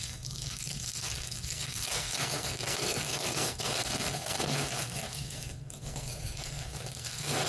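Packaging around a folded cloth being handled and pulled open, a continuous rustling and crinkling with sharper tearing strokes now and then, stopping shortly before the end.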